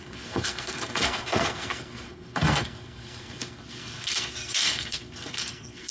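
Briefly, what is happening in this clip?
Parts of a black steel mesh letter-tray organizer being unpacked and handled.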